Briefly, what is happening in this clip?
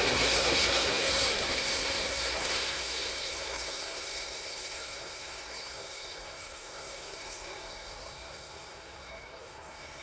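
DRS Class 37 diesel locomotive (English Electric V12) working under load up a gradient with a train of coaches.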